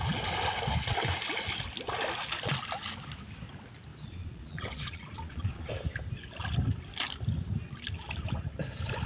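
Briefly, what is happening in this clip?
Water splashing and sloshing as a person swims face-down through a shallow spring pool.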